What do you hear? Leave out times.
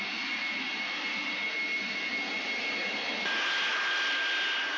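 Jet airliner engines running with a loud, steady high-pitched whine over a rushing roar.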